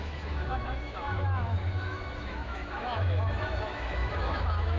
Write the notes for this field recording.
Farmers' festival activities, Binaural recordings, Sony PCM D100+ Soundman OKM II